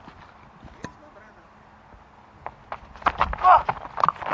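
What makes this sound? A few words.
ambience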